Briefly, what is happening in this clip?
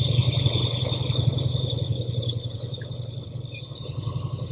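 Airboat engine and propeller running.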